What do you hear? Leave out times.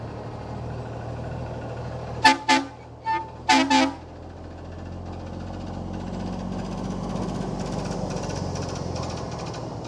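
Heavy trucks running past at parade pace.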